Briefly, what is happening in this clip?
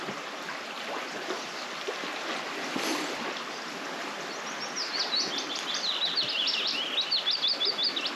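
Small songbirds singing in rapid trilling phrases.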